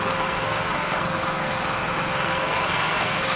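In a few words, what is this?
ambient noise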